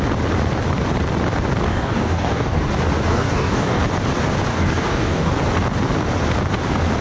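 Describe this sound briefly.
Steady rush of wind and road noise from a moving car, heavy at the low end, with wind buffeting the microphone.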